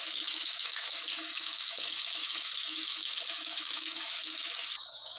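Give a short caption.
Chopped onion sizzling in hot oil in a steel kadhai: a steady crackling hiss.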